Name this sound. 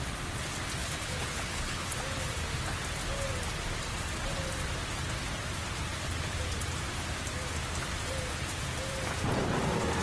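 thunderstorm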